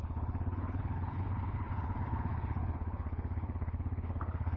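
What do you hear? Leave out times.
Honda CG 150 Fan's single-cylinder four-stroke engine running steadily under way.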